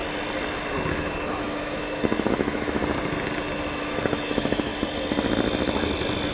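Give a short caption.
Electric hand mixer running steadily, its beaters whirring through chiffon cake batter in a metal bowl.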